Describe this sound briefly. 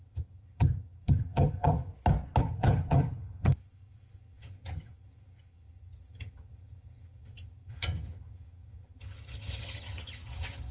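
A cleaver chopping through raw corn cobs on a wooden cutting board.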